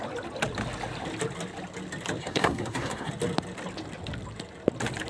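Water dripping and splashing with scattered sharp knocks and taps as a freshly caught skipjack tuna is handled aboard a small boat.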